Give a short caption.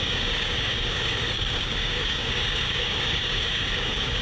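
Steady wind rush and low engine drone from a motorcycle cruising at highway speed, picked up by a camera mounted on the bike with wind across the microphone.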